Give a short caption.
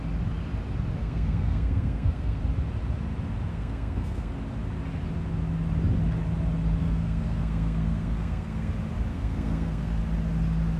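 Outdoor street ambience: road traffic with a steady low engine hum and a deep rumble.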